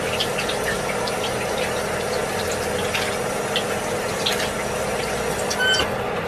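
Tap water running steadily into a sink while hands are washed, with a few faint clicks.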